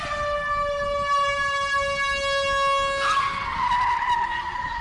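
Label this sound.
train horn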